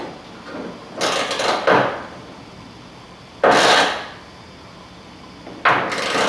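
Socket ratchet with an extension clicking in four short strokes as a bracket bolt is tightened.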